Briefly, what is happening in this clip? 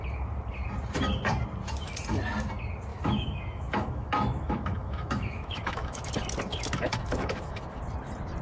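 Scattered metallic clinks and knocks of steel clamps and brackets being fitted to a car's bumper extender bars.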